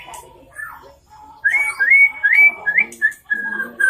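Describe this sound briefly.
A young, spotted-plumaged ('trotol') white-rumped shama sings loud, varied phrases of quick sweeping notes and rapid trills, in bursts with short pauses between them.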